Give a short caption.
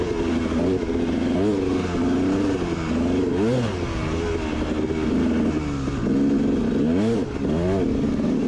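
Dirt bike engine being ridden hard, its pitch rising and falling over and over as the throttle is worked on and off.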